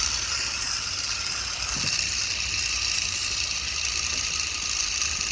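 Fidget spinner spinning between the fingers: a faint, steady, high whirring hiss from its bearing.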